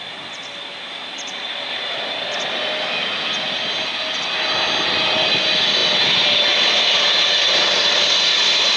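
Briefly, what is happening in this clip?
Boeing 777 jet engines in two passes.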